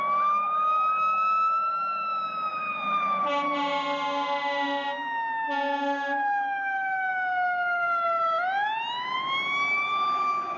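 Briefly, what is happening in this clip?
Fire engine siren in a slow wail, rising and falling.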